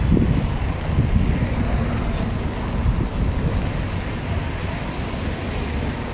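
Street traffic noise heard from a moving bicycle: a steady low rumble with hiss, easing a little in the second half.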